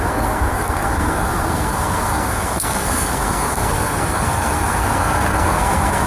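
Steady outdoor background noise, growing a little louder toward the end, with one small sharp click about three seconds in.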